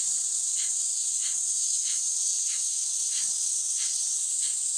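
Rhythmic, forceful breaths hissing through the nose, about one and a half a second, as in a rapid pranayama breathing exercise. Under them a steady high drone of insects.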